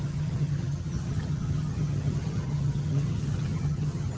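Steady loud low rumble with a faint hiss above it, with no pitched engine note and no change in level.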